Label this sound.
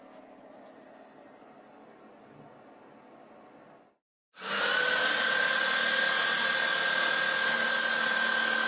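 belt sander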